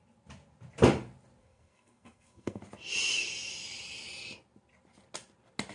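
Kitchen cupboard door and containers being handled: scattered clicks and knocks, the loudest a sharp knock about a second in, likely the cupboard door shutting. Midway a steady hiss lasts under two seconds, then stops abruptly.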